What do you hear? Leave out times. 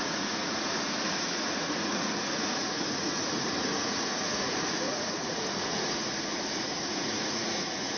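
A GWR Castle Class steam locomotive standing in steam lets out a loud, steady hiss of escaping steam.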